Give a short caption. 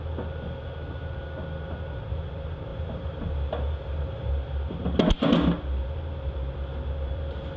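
Metal parts of a 68RFE automatic transmission clinking and knocking now and then as they are handled and set into the case, over a steady shop hum.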